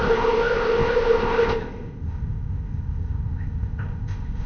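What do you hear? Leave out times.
Starter cranking a Satoh S-550G tractor's four-cylinder gas engine in three attempts.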